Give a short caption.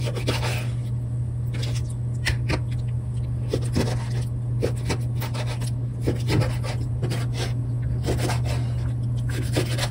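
Kitchen knife cutting raw squid on a plastic cutting board: light scraping strokes.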